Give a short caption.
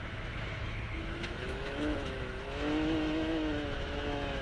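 Can-Am Maverick X3's turbocharged three-cylinder engine running under way.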